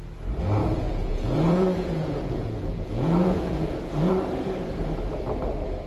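Mercedes-AMG GT 43's turbocharged inline-six, revved through a valvetronic catback exhaust with the valves open in sport mode. It starts at idle, then gets four quick throttle blips about a second apart, each rising and falling in pitch, the first small. It then settles back down.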